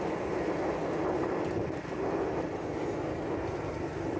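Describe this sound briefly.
Small motorcycle engines running steadily at cruising speed on a dirt track, heard from a moving motorcycle, with road noise.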